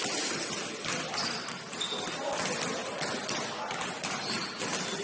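Basketball game in play in a gym: sneakers squeaking on the court, the ball bouncing and thudding, and players' voices in the background.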